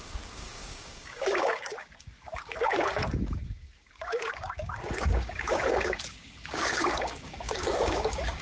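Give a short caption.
Common loons calling.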